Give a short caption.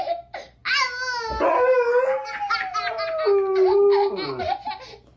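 A dog howling in long, drawn-out howls, about five bouts with short pauses between them, while a toddler laughs and squeals along.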